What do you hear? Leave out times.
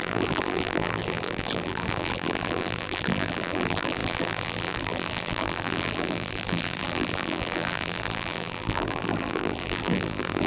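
LH 200 automatic screen printing machine running, with frequent irregular clacks and knocks from its moving parts over a steady mechanical hum.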